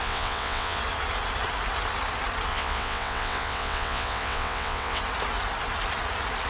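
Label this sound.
background noise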